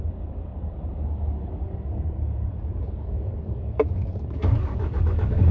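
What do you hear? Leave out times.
Scania P-series diesel truck engine heard from inside the cab.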